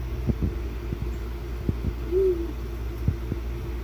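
A steady low hum with a scattering of soft, low knocks. About halfway through comes a brief low tone that rises and falls, like a short hoot.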